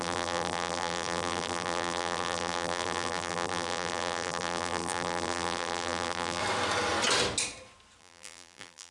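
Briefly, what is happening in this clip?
Cormak horizontal metal-cutting bandsaw running steadily with a constant whine, cutting through aluminium plate.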